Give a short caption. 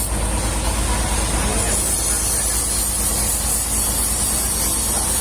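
Band-saw mill machinery running steadily: a low motor rumble under a loud hiss.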